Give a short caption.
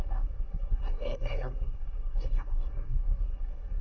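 Low, steady rumble of a car heard from inside it, with short phrases of a high-pitched voice talking over it now and then.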